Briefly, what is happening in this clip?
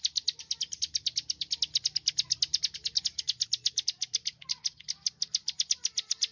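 Prinia (prenjak klik) giving its rapid-fire clicking call.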